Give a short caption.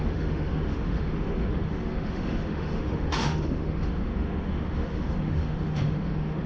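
Aerial tramway cabin full of boarding passengers: a steady low machinery hum under indistinct chatter.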